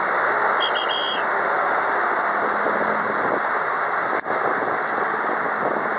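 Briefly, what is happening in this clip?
Jet ski engine running hard to drive a flyboard, mixed with the rushing hiss of its water jets.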